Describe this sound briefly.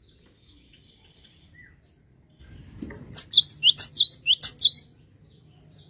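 Caged cinereous tit (gelatik) calling.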